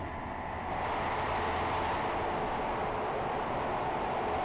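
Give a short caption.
Heavy truck's engine and road noise heard from inside the cab, steady under load on an uphill grade.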